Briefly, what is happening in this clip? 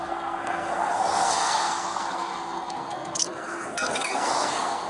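Rollback tow truck's hydraulic winch running with a steady whine, with the winch chain and hook clinking against the steel deck.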